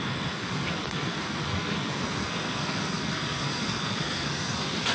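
Steady rushing outdoor noise with a faint high steady tone. Over it come a light sharp click about a second in and a few more clicks near the end as a cast-iron skillet is handled on a campfire grill grate.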